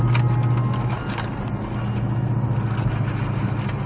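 Car interior noise while driving, picked up by a windscreen dashcam: a steady low engine and road drone.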